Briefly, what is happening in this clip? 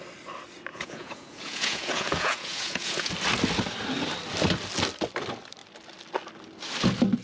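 Clear plastic bag crinkling and rustling, with cardboard scraping, as a wrapped wheel is handled and lifted out of its box. A low thump.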